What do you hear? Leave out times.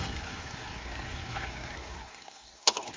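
Plastic snow shovel scraping across a concrete driveway as snow is pushed off, in four separate passes.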